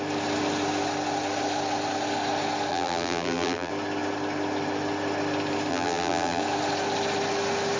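Drill press running, its bit pecking a row of holes through a Perspex sheet to form a slot, over a steady motor hum. The cutting noise is strong for about four seconds, eases off briefly, then comes back for a second cut near the end.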